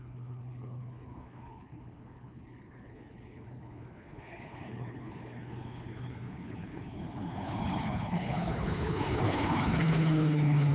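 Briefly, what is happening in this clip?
Single-engine propeller firefighting plane flying in low and passing overhead. Its engine and propeller drone grows steadily louder.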